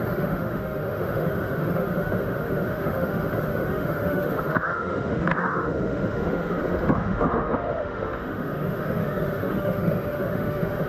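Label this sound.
stream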